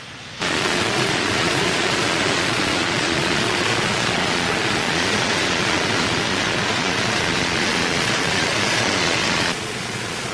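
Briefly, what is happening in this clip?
Steady rushing noise of rain and fast river water, with no speech.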